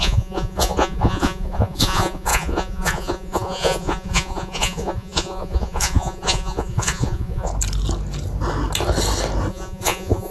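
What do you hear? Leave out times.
Close-up chewing of crunchy food.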